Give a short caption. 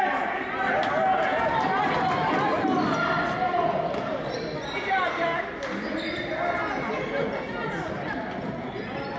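Basketball bouncing repeatedly on a hardwood gym floor during play, with voices of players and spectators echoing around the gym.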